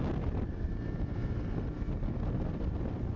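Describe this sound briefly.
Ski boat's engine under way.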